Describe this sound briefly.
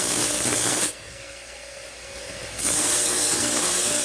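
Motor-driven grinding wheel running with a steady hum while a small steel blank is pressed against it in about a dozen short passes.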